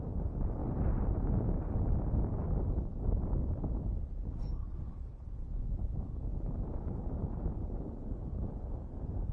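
Wind buffeting the microphone: a loud, steady, low rumble with no letup, and one brief click about four and a half seconds in.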